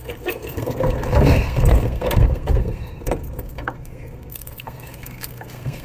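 Irregular rattling, clinks and knocks of handheld fishing gear being moved about, busiest around one and a half seconds in.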